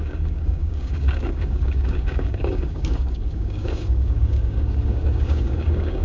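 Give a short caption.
Jeep Gladiator driving.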